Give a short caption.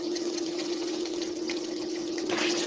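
Meat curry boiling and bubbling in a pan, a steady sizzling hiss with a constant low hum underneath.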